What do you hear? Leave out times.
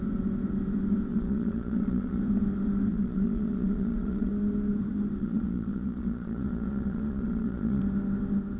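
Inline-four engine of a BMW E36 318is heard from inside the cabin, running hard under load. Its pitch climbs slowly for most of the stretch, with a few brief dips, and a steady rushing noise runs underneath.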